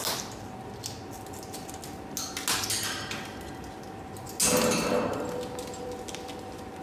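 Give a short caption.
Moluccan cockatoo crunching and cracking a pine cone with its beak: scattered sharp snaps and crackles.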